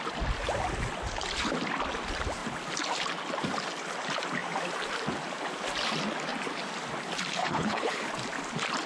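River water rushing and splashing against a canoe's hull as it runs through a stretch of light rapids. Short, irregular splashes come over a steady hiss.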